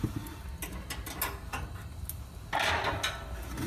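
Scattered metal clicks and clinks of steel rib-hanging hooks against the barrel cooker and an aluminium pan as a hanging rack of ribs is lifted out, with a louder scrape about three seconds in.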